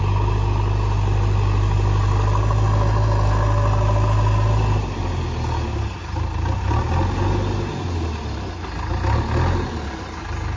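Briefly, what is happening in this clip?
JCB 3DX backhoe loader's diesel engine running under load while the front bucket pushes soil, with a strong low hum. The engine note rises and falls several times as the load changes.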